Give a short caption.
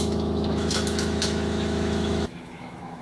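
Water dispenser's pump running with a steady hum as it pours a drink of water.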